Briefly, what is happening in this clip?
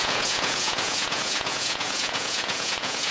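Carton folder-gluer with a nick-breaker section running at production speed, making a fast, regular clatter of repeated knocks as carrier blanks are fed through.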